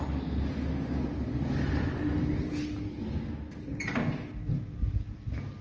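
OTIS elevator's doors opening at a landing once the car has arrived: a steady low hum from the door mechanism, a sharp click about four seconds in, and another click near the end as the hinged landing door swings open.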